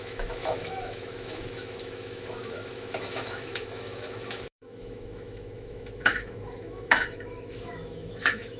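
Chaap pieces deep-frying in a kadai of hot oil, sizzling and crackling as a slotted spoon stirs them. After a cut about halfway, a quieter sizzle of onions and cashews frying, with three sharp clinks of metal against the pan.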